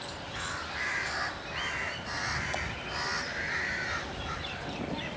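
Crows cawing: a run of harsh, repeated caws, with a single sharp click about halfway through.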